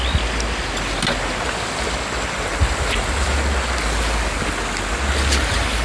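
Wind buffeting the microphone: a low rumble that swells and drops. There is one sharp click about a second in.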